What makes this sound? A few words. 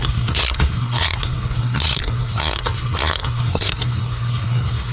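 ratchet wrench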